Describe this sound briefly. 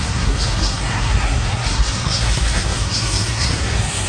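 Outdoor ambience: short high chirps repeating, typical of insects, over a low steady rumble.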